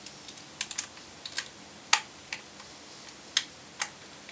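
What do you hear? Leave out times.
Small, irregular clicks and ticks of a screwdriver working the side-mount screws out of a 2.5-inch hard drive's metal caddy.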